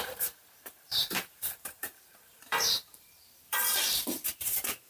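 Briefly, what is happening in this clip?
Tools and small parts being handled on a worktable: irregular clinks, knocks and rustles with short quiet gaps.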